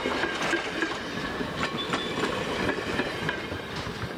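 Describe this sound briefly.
Passenger cars' steel wheels rolling past on the rails, clacking over rail joints with faint high squeals. The sound fades as the last car passes and the train moves away.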